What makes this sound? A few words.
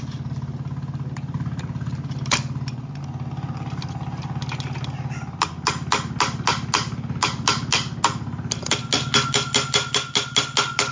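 hammer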